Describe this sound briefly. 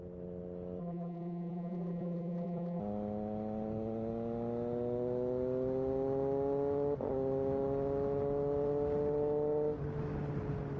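Triumph Street Triple RS 765's inline-three engine through an SC Project S1 exhaust, heard from the rider's seat.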